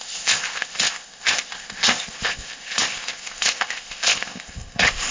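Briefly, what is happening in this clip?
Irregular sharp snaps and crunches, many in quick succession, with rustling between them: something dry being crushed or broken.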